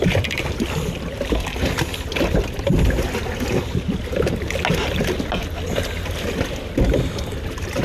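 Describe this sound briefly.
Scattered light knocks and clicks from handling gear in an aluminum jon boat, the rod and tackle bumping the hull.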